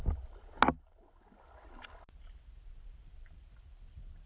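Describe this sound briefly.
Muffled underwater noise heard through a camera in a waterproof housing: a steady low rumble.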